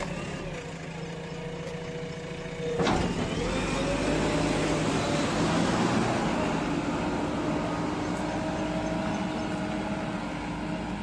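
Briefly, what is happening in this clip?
JCB 3DX backhoe loader's diesel engine running.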